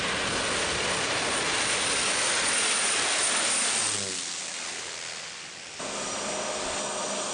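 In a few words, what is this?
jet engine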